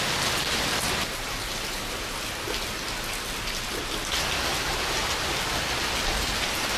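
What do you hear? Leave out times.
Steady rain falling, with scattered nearby drops ticking.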